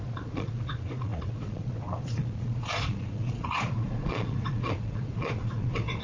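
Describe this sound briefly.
Close-up chewing of food.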